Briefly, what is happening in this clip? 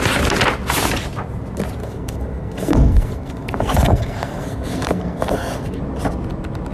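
Paper rustling, crinkling and tearing as a sealed bid envelope is opened and its pages handled, with scattered clicks and a few sharper knocks.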